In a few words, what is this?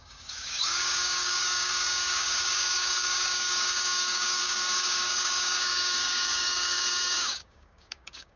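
power drill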